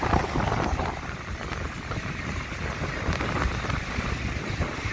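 Wind buffeting the microphone over the steady wash of rough surf breaking on a sandy beach.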